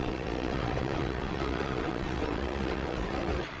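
Freight train of tank cars passing close by: a steady, loud rumble of wheels on rail that cuts off abruptly near the end.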